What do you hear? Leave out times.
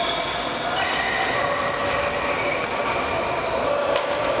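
Badminton play on a wooden indoor court: sports shoes squeaking on the floor in many short squeaks at shifting pitches.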